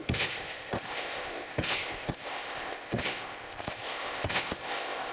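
Panda 'Night Wish' consumer firework battery (cake) firing shot after shot: sharp bangs about every half second to one second, with a steady hiss and crackle between them.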